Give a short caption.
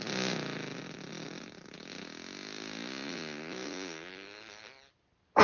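A person farting.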